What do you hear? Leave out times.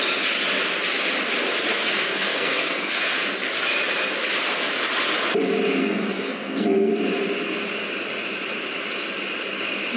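Charcoal being crushed and ground with a wooden rolling pin on a tabletop.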